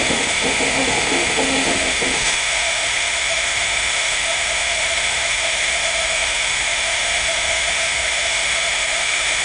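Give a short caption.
Kerosene heater burning during its warm-up just after lighting on a fresh wick: a faint, steady hiss.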